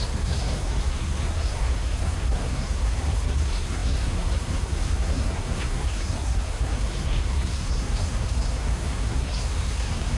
Stereo recording in a farm on iPhone SE with Zoom iQ5 and HandyRec. App.